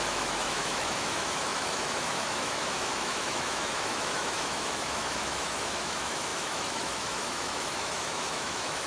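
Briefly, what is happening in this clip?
Heavy rainstorm pouring down, a dense, steady hiss of rain that does not let up.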